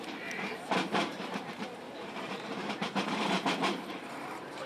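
A series of sharp knocks at irregular intervals, some in quick pairs, over a steady rushing background.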